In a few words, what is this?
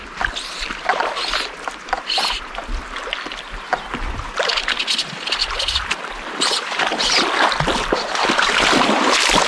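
stream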